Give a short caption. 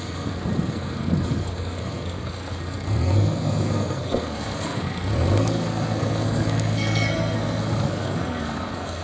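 Diesel tipper lorry's engine running as it manoeuvres.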